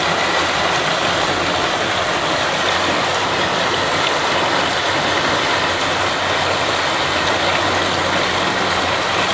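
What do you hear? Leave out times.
Shallow river water flowing steadily over a stony bed.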